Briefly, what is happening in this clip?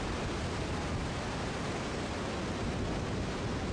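Krka Falls waterfall and its rapids rushing in a steady, dense wash of water noise.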